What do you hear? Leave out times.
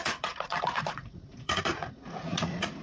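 Kitchen utensils and dishes clinking and knocking as food is prepared.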